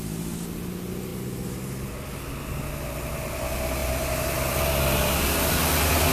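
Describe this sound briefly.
Water tanker trucks and cars of a convoy driving past close by, their engines running with a heavy low rumble.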